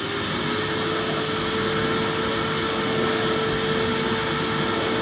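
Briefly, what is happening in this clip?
Vacuum cleaner switched on.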